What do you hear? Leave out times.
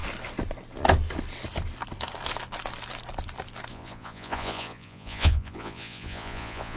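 Plastic wrap of a trading-card box being torn open and crinkled by hand, in several rustling stretches, with many sharp knocks and taps as the box and cards are handled on the table. A steady low hum sits under it all.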